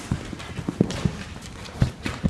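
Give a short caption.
A puppy scrambling and playing on a blanket-covered lap.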